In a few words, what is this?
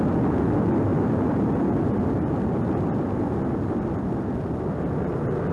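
lava fountain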